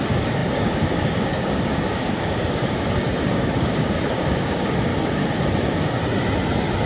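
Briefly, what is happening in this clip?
Mallet steam locomotive 414 and its train running steadily.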